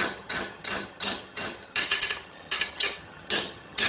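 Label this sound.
hammer on anvil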